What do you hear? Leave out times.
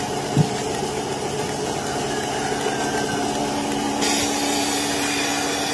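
Portable milking machine's vacuum pump running with a steady hum while the teat cups are being put on a cow.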